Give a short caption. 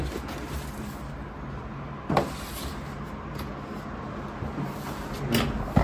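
Cardboard box lid being slid off its inner tray and set aside, with scraping and a few soft knocks of cardboard on the table.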